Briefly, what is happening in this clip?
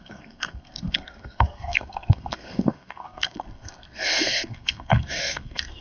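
Close-up eating sounds: sharp crackles and smacks as a whole grilled chicken is pulled apart by hand and chewed.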